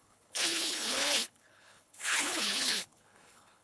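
A man blowing his nose hard into a handkerchief: three long, loud blows with a wavering honk. The third starts just before the end.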